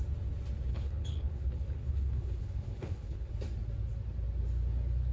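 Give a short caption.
Bus running: a loud, steady low engine and road rumble heard from inside, with scattered short rattles.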